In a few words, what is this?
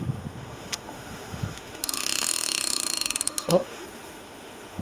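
fishing reel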